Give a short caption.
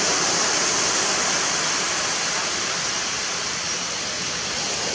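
Surf washing onto a sandy beach.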